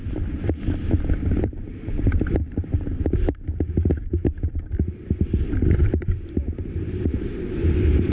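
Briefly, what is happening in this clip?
Wind buffeting the microphone of an action camera carried by a skier moving fast through deep powder: a loud, rough low rumble with a hiss of skis cutting through snow.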